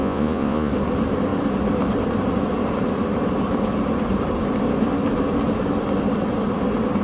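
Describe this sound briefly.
Large electric blower fan of a fabric flame-effect installation running steadily, a loud even rush of air with a low hum.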